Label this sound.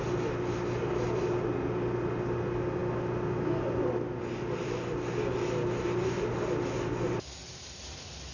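spray gun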